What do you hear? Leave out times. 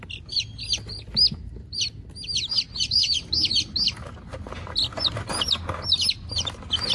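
Chicks peeping continuously.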